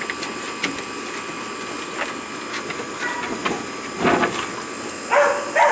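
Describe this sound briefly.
Two playing Labrador-mix dogs making a few short vocal sounds over a steady hiss.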